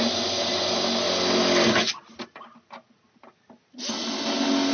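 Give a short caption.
Power drill boring holes through a plastic truck bed liner for rivets.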